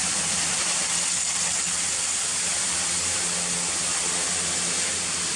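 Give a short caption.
Airbus A400M's Europrop TP400 turboprop engines running on the ground with their propellers turning: a loud, steady mix of propeller hum and turbine whine.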